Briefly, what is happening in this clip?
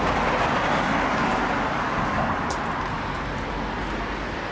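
Road traffic passing on the bridge.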